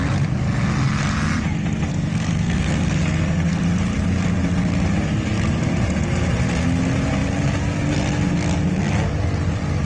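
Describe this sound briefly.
Engines of several stock compact cars in a demolition derby running and revving, their pitch rising and falling again and again over a steady low rumble.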